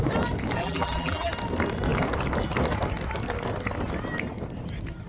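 Voices of footballers and spectators calling out at a distance, over a steady low wind rumble on the microphone.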